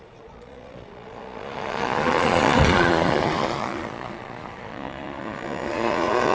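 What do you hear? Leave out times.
McLaren Senna's twin-turbo V8 running flat out as it passes on the circuit.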